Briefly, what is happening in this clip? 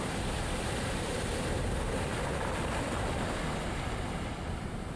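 Ocean surf.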